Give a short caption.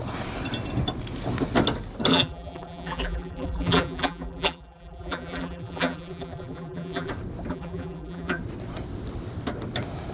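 Metal clicks and clanks as the arms of a Blue Ox tow bar are handled and latched onto the Jeep's base plate attachment points.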